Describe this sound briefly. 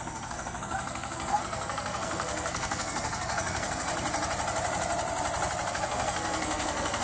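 Two-wheel walk-behind power tiller's single-cylinder diesel engine running steadily under load as it ploughs wet paddy mud.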